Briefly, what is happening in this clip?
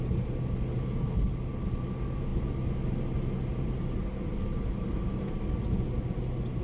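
Steady road noise of a car driving on a toll road, heard from inside the cabin: a low drone of tyres and engine.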